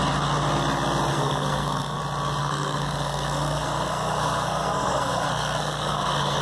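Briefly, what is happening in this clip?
The engine of a walk-behind stump grinder running steadily under load while its spinning cutter wheel grinds through a large cottonwood root, throwing wood chips and dirt.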